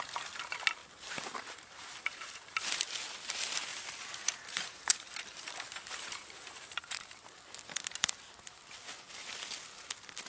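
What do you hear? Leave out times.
Dry twigs being handled and laid over a small burning wood wool fire lighter on split wood, with rustling and crackling, and sharp knocks as sticks land on the wood.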